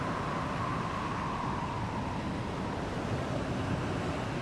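Strong wind blowing over a snowy, rocky shore and driving drifting snow, a steady rushing with a faint whistle that fades over the first two seconds.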